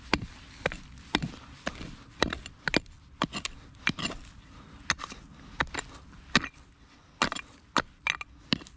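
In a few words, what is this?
digging tool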